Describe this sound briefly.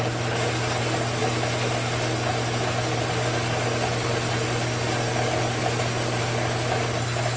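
Logan metal lathe starting up and running steadily while its cutting tool turns down a spinning Schedule 80 PVC pipe, shaving it off as one continuous plastic thread. A high hiss from the cut runs over the motor's steady hum through most of the pass.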